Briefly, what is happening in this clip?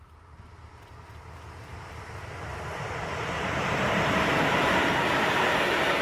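Freight train hauled by an SBB Cargo Ae 6/6 electric locomotive passing close by. It grows louder as it approaches.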